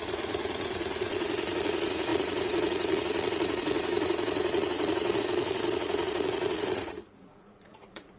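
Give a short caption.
Usha Janome Stitch Magic electric sewing machine sewing a zigzag-type pattern under foot-pedal control.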